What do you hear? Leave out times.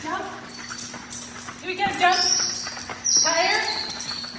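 A dog agility handler calling short commands to her dog as it runs the jumps, about four brief calls that rise and fall in pitch. A steady low hum runs underneath.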